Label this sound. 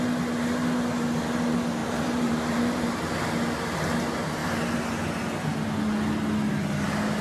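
engine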